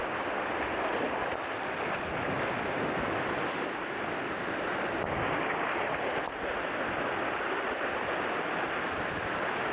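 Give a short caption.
Sea waves washing against a rocky shore, a steady rushing hiss, with wind on the microphone and scattered sharp taps and clicks throughout.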